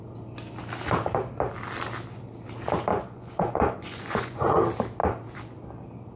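Kitchen scraps being handled and dropped into a plastic bin by hand: a string of sharp knocks and short rustles from about one to five seconds in, over a low steady hum.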